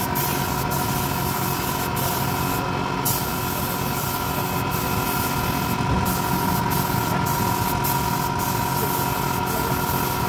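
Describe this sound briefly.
Compressed-air spray gun hissing in repeated spurts as white paint is sprayed onto wooden chair frames, over a steady mechanical drone.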